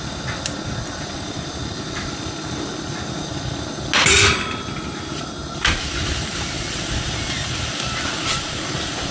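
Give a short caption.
Turning a thin milk pancake by hand in a frying pan.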